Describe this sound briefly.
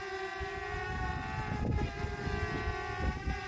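Quadcopter drone hovering.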